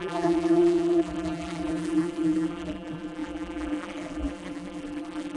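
Level crossing barrier mechanism's motor whining as the barrier lifts. The pitch dips and swoops up as it starts, then holds a steady whine that sags slowly lower.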